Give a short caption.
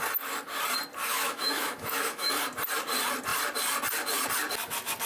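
Hand-sanding a homemade steel knife blade with medium-grit sandpaper: rapid back-and-forth rubbing strokes.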